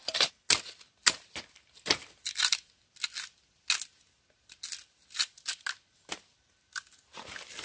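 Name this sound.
tearing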